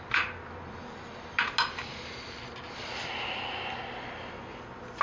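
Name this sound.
metal parts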